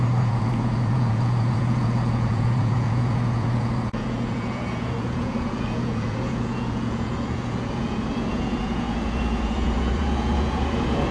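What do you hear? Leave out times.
Train's engine running steadily.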